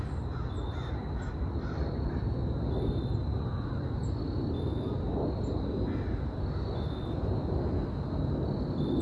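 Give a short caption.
Twin-engine jet airliner passing high overhead, a steady low rumble.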